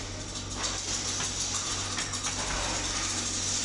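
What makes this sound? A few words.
power tool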